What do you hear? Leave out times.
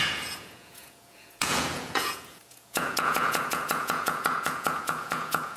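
Chinese cleaver on a wooden chopping block: a few single heavy whacks as the flat of the blade smashes peeled garlic cloves.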